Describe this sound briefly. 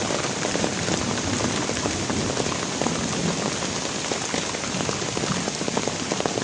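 Rain falling steadily, an even hiss of drops hitting the surfaces around.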